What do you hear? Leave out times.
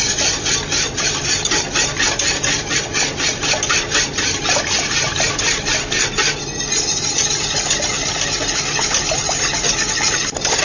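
Wire whisk beating liquid cream in a stainless steel pot, in rapid, rhythmic strokes.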